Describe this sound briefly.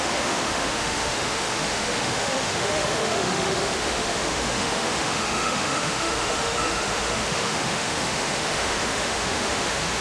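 A steady, even rushing noise that stays at one level throughout.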